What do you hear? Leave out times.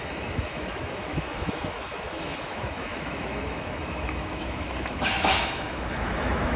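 Steady low rumble of outdoor background noise and wind on a phone microphone.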